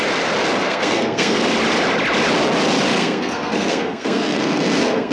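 Sustained rapid fire from a tripod-mounted, water-cooled Browning M1917 heavy machine gun on a film battle soundtrack: a dense, unbroken stream of shots with brief breaks about a second in and about four seconds in.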